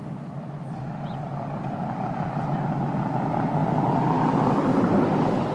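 Vehicle noise, a steady whir that swells for about five seconds and then fades.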